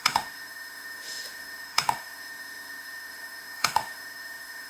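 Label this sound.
computer mouse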